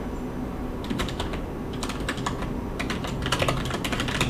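Typing on a computer keyboard: a run of quick, irregular keystrokes that starts about a second in.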